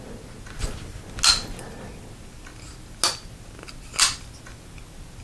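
Civivi Governor folding knife being flicked open and closed on its bronze-washer pivot: three sharp metallic clicks as the blade snaps against its stop, with a fainter click shortly before. The pivot is freshly tightened and feels a little less flickable.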